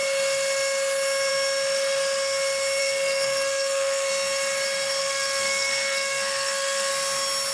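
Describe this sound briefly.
Rotary-tool spindle of a Shapeoko 2 CNC router running with a steady high-pitched whine as its fine engraving bit cuts letters into soft wood.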